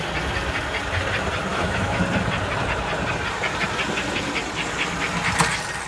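American Flyer 293 S-gauge steam locomotive running on the layout track: a steady hiss with a fast, even clicking of its running gear and wheels on the rails.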